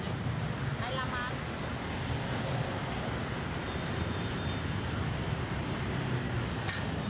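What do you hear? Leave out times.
Steady city street traffic, motorbikes and cars passing close by.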